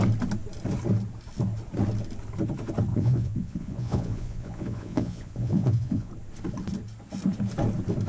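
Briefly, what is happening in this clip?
Wind buffeting the microphone on an open boat at sea, a low rumble that rises and falls in irregular gusts, with water slapping against the hull.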